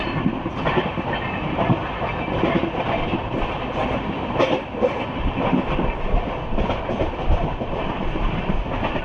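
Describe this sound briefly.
Deccan Queen passenger coach running along the track, heard from its open doorway: a steady rumble with the wheels clattering over rail joints and sharp clicks now and then.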